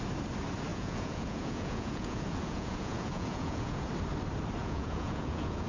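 Ocean surf breaking on a beach in a steady wash, with wind rumbling on the microphone.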